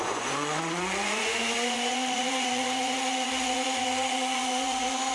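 Countertop blender motor starting up, its whine rising in pitch over about two seconds, then running steadily as it liquefies red bell pepper and garlic in water.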